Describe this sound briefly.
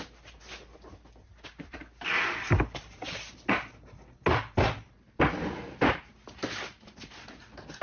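A string of sharp wooden knocks and clatters as plywood and tools are handled and set down on a workbench.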